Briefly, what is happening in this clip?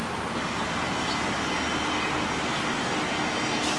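Jet engines of a UPS Boeing 747 freighter heard from afar: a steady rumble with a constant low hum, unchanging in loudness.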